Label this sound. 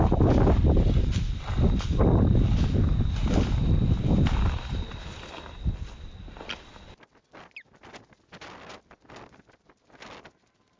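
wind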